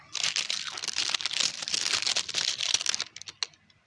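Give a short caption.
Plastic candy wrappers and snack packaging crinkling and crackling as they are handled, in two stretches.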